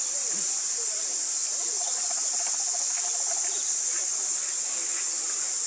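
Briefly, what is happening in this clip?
Steady high-pitched insect chorus.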